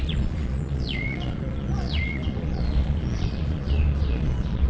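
Bird calling repeatedly: sharp down-slurred whistled notes, some ending in a short flat note, over a low steady rumble.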